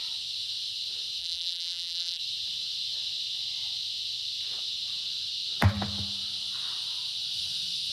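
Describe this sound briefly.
A steady, high insect drone runs throughout.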